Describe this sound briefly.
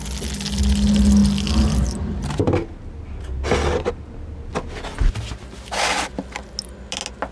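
Sharp clinks and knocks of rusty steel parts being worked with a bar in a bench vise.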